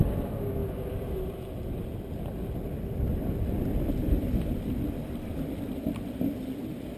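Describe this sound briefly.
Mountain bike rolling: tyre noise and wind on the camera's microphone.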